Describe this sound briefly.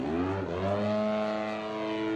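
Radio-controlled aerobatic airplane's motor and propeller.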